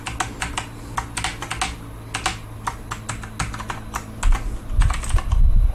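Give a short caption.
Typing on a computer keyboard: irregular runs of key clicks.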